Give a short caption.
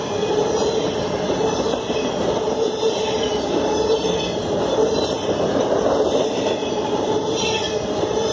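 An intermodal freight train's trailer and double-stack container cars rolling past close by: a steady, unbroken noise of steel wheels on rail with a steady hum and a faint repeating clatter.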